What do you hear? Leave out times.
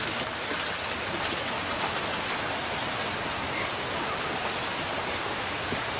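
Steady rush and splash of fountain water.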